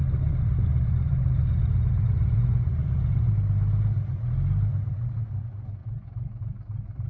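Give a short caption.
Diesel engine of a small Komatsu crawler bulldozer working, revving up and dropping back several times as the load comes on and off.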